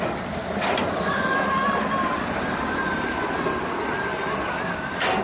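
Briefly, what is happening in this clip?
Footsteps on a metal grating footbridge.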